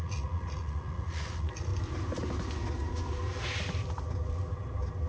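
Steady low rumble with a faint steady hum, overlaid by a few light clicks and rustles from handling an ice-fishing rod and tackle.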